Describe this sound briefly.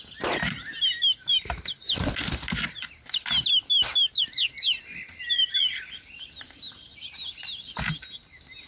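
Young chickens peeping: runs of quick, high, whistling chirps that keep breaking off and starting again.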